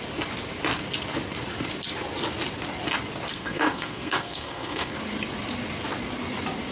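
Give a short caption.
Close-miked eating: irregular chewing, crunching and mouth clicks as a man eats rice and fried food by hand, with his fingers working rice on a metal plate.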